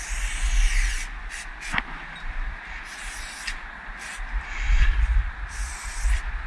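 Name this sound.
spray paint can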